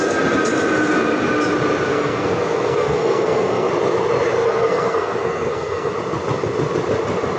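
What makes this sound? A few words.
passenger train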